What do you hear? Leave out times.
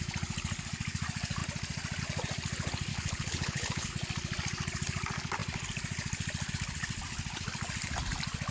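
Shallow floodwater splashing and trickling as a barefoot child wades through it and grabs at fish by hand, with a few sharper splashes scattered through. A steady low rumble runs underneath.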